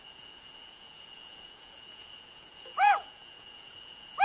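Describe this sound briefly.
A farmer's short, high-pitched shouted calls to scare deer out of his crops.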